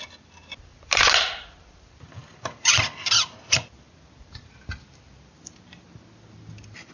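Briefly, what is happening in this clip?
Rusty cast-iron parts of a mechanical coin bank being handled and picked at: scattered clinks, taps and scrapes.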